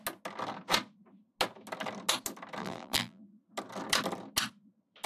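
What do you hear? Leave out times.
Magnetic balls clicking as they snap together, in quick runs of sharp clicks broken by brief silences, with softer rustling between some of the runs.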